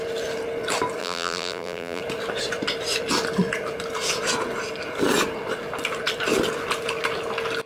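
Light clinks and taps of cutlery against dishes during a meal, with a few sharper knocks about three and four and a half seconds in, over a faint steady hum.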